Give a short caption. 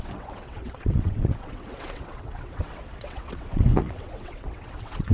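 Double-bladed kayak paddle dipping and splashing in river water, with drips off the blades and gusts of wind on the microphone.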